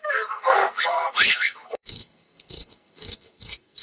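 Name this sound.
cricket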